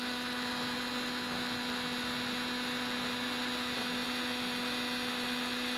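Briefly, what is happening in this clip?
HobbyKing Bixler's electric motor and propeller, heard through the onboard camera, droning at a steady pitch.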